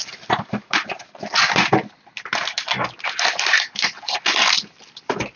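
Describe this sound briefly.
2016-17 Totally Certified basketball card pack being taken from its box and torn open, with cards handled.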